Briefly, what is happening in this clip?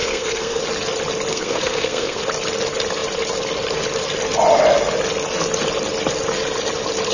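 Curry simmering in an Instant Pot's inner pot: a soft bubbling and sizzling hiss under a faint steady hum.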